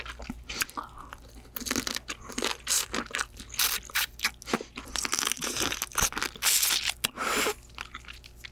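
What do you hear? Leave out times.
Close-miked crunching and chewing of steamed female blue crab: shell and legs cracked and bitten, with wet chewing.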